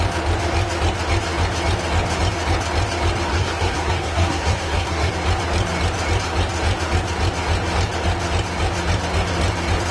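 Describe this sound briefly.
Corvette LS1 V8 engine idling steadily, with an even, low exhaust pulse.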